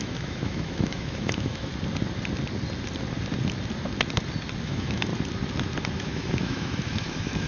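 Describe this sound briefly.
Wood campfire crackling: irregular sharp pops and snaps over a soft, steady hiss of burning.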